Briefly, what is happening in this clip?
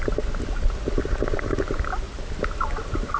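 Muffled underwater sound picked up by a camera in a waterproof housing.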